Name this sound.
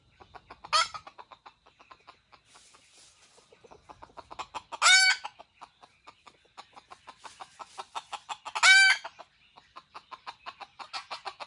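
rooster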